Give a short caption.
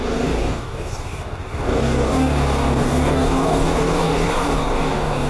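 BMW G310 GS single-cylinder motorcycle engine pulling away at low speed: it rises in pitch, eases off.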